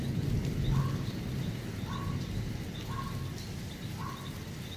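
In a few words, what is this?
thunderstorm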